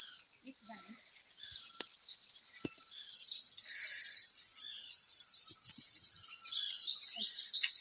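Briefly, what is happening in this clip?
Insect chorus: a loud, high-pitched shrill that pulses in a steady rhythm throughout.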